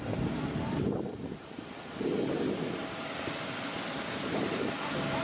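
Steady jet airliner noise on an airport apron: a broad rush with a thin high whine running through it. A person laughs about one and a half seconds in.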